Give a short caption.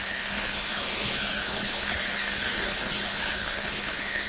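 Electric dog clippers with a #7 blade running continuously through a Shih Tzu's coat, a vacuum hose fitted to the clipper drawing off the cut hair. A steady motor hum over an even rushing hiss.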